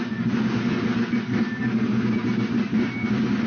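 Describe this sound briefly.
Drums of a marching folk-procession company beating continuously, starting suddenly right after a fife tune ends, a loud dense rolling sound.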